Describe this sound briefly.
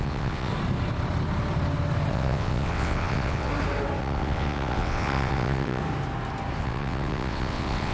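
2000 Chevrolet C6500 dump truck's engine running steadily while the raised dump bed comes back down.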